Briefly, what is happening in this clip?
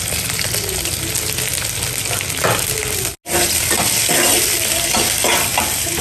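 Garlic and onion frying in a little hot oil in a pan, sizzling steadily while a spoon stirs and scrapes against the pan.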